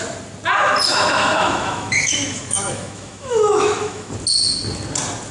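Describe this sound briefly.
Badminton shoes squeaking and thudding on a hard hall floor during a footwork drill: an irregular run of sharp high squeaks and footfalls as the player lunges and pushes off.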